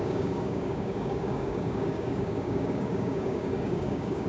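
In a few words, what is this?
spatula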